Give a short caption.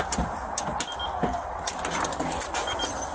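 Storm door being pulled open at a house's front entrance: a run of sharp clicks and light metallic clinks from its handle and latch.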